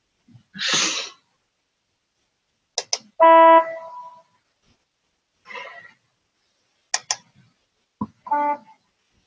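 Computer mouse double-clicks, with two short organ notes played back by Sibelius notation software as notes are entered: a loud E4 about three seconds in, then a quieter D4 near the end.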